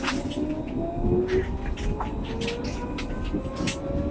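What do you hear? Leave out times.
Alstom Citadis 302 tram accelerating, heard from the driver's cab: the traction motors give a slowly rising whine over the rumble of the wheels on the rails, with many clicks and rattles.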